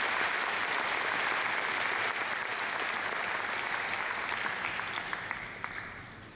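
Large audience applauding in an arena hall, a dense wash of clapping with a few individual claps standing out, dying away over the last second or two.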